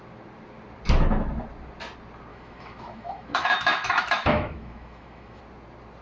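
A dull thump about a second in as the refrigerator door swings shut, then about a second of quick clinks and knocks as an egg is rapped against a small glass bowl to crack it.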